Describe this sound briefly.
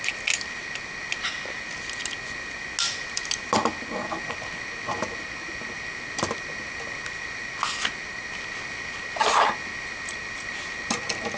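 Hard plastic Lego Bionicle parts clicking and knocking as they are handled and pushed onto ball joints, in scattered, irregular clicks. A steady high-pitched hum runs underneath.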